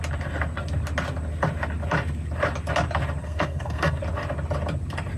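Small plastic backup-camera monitor and its dash mount being handled and its adjuster turned: a string of small irregular clicks and creaks.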